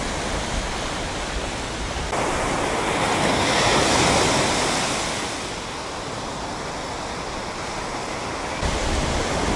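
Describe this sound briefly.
Sea surf breaking and washing up a sandy beach, with wind on the microphone.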